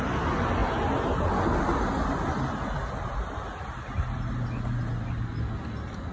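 Road traffic: cars passing on the road beside the sidewalk, their tyre noise swelling to a peak about one and a half seconds in and then fading, with a low steady hum for a second or two past the middle.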